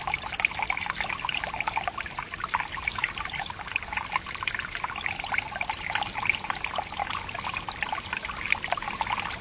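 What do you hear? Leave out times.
Small creek trickling over rocks and spilling in a thin fall into a shallow pool: a steady babble of many small splashes and gurgles.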